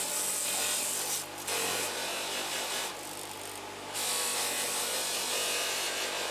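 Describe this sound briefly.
Sealey bench polisher running with a steady motor hum.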